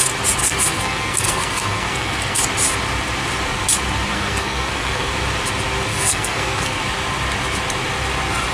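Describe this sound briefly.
Wooden popsicle sticks of a handmade rubber band pistol clicking and tapping as they are handled and fitted together.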